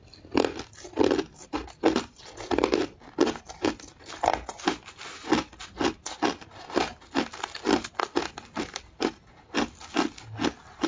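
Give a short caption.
Crushed ice being crunched between the teeth, close to the microphone.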